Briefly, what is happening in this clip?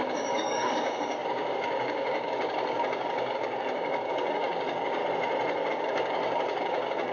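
A DCC sound decoder in an OO-gauge Accurascale Class 37/0 model plays a Class 37's English Electric diesel engine through the model's small speaker as the loco slows to a stop.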